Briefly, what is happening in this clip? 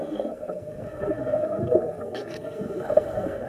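Scuba divers' regulator breathing heard underwater.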